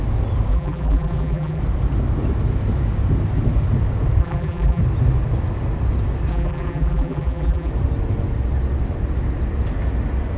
berlin wall of sound-britzerzweigkanal. j.dickens 020909
Berlin, Germany